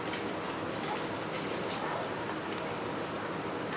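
Steady outdoor background noise with a few faint, brief clicks scattered through it; no monkey calls.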